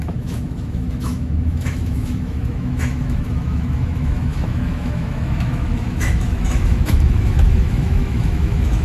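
Inside an ADL Enviro400EV battery-electric double-decker bus on the move: a steady low rumble of tyres and body with scattered knocks and rattles. A faint motor whine rises in pitch from about halfway through as the bus gathers speed.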